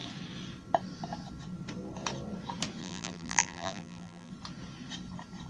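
Scattered light clicks and taps of a metal concealed cabinet hinge being handled and its cup set into a freshly drilled hole in a melamine-faced chipboard door.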